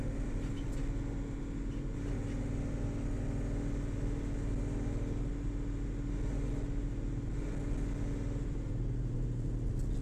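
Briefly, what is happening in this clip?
Isuzu LT133P bus engine running steadily, a loud drone whose pitch steps down and up a few times.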